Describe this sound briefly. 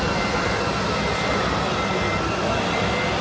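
Radio-controlled model truck running, its sound unit playing a truck engine with a reversing alarm beeping at an even beat, in stretches.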